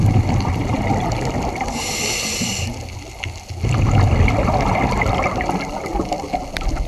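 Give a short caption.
Scuba diver breathing through a regulator, recorded underwater: a short hiss of inhaling.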